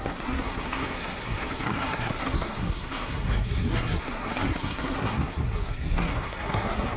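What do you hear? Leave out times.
Wind buffeting the camera microphone over the crunch and rattle of a mountain bike rolling fast down a rocky dirt trail.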